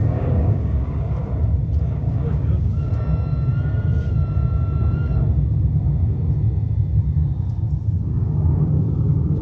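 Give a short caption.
G-scale model electric locomotive and train running on garden railway track.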